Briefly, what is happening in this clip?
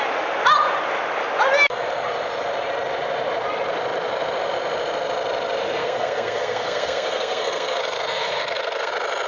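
O-scale model trains running steadily along the layout track over a background of people talking.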